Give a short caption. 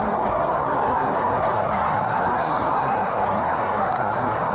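Long-tailed tits giving high, thin contact calls in short scattered runs, over a steady low background rumble.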